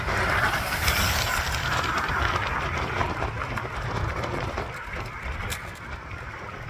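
Riding noise from an e-scooter: wind buffeting the microphone with a low rumble and the rush of small tyres on asphalt. The rush eases about five seconds in.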